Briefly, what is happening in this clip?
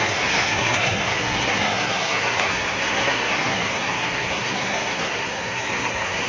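Heavy rain pouring down in a storm, a steady hiss with slight swells as wind gusts through the trees.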